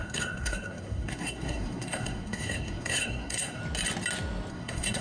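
Deep-fried, cornstarch-and-flour battered chicken wings being tapped and turned with a utensil in a stainless mesh strainer: a run of irregular crisp crackles and light clinks. This is the sound of a crust fried crisp.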